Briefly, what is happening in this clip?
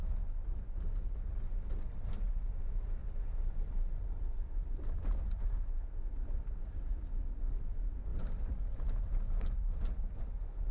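Steady low rumble of a car driving on a winding road, heard from inside the cabin.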